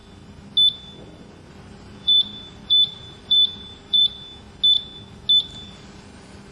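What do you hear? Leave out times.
Orgapack OR-T 250 battery strapping tool running its motor in several loud bursts, one of them rising in pitch, as it tensions and welds plastic strap.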